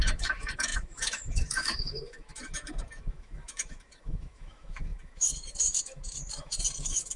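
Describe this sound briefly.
ATX RS 500 Power Prowler weight sled being pushed across the ground.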